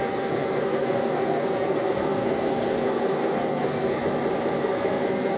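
Steady hum of a diesel locomotive engine pulling a slow-moving train, with a hiss of noise over it.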